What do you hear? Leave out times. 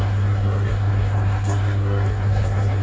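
1960 Constructa K5 front-loading washing machine running a wash: its motor hums steadily and the drum turns with a mechanical rumble while soapy water churns inside.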